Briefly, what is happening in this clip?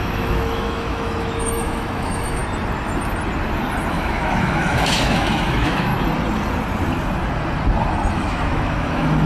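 Road traffic at a city intersection: cars driving past and engines running.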